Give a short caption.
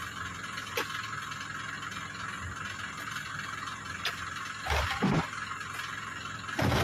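Oil palm fruit bunches being speared with a metal-tipped pole and heaved into a lorry's wooden cargo bed: about a dozen irregular thuds and knocks.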